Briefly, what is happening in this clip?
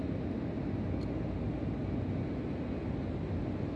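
Steady, loud drone of running heavy machinery.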